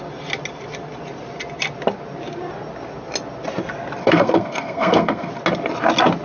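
Screws being driven by hand with a screwdriver into a steel electrical box and its metal cover plate: scattered metallic clicks and scrapes, busier and louder in the second half.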